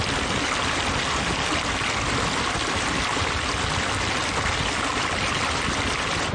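Steady rush of Niagara's Horseshoe Falls, a dense, even wall of falling-water noise. The highest part of the sound dulls slightly about six and a half seconds in.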